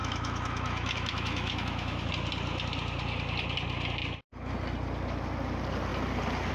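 Farm tractor's diesel engine running steadily under load, driving a tubewell pump through its PTO shaft. The sound cuts out about four seconds in, after which water rushes through an irrigation channel.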